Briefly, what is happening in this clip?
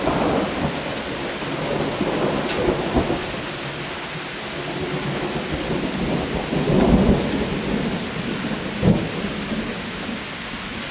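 Steady rain falling.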